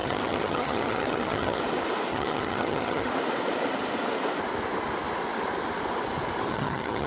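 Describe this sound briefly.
Water of a shallow rocky stream rushing steadily over small cascades and rock ledges.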